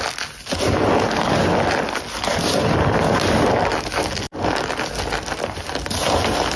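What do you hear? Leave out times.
Hands squeezing and crumbling crushed gym chalk.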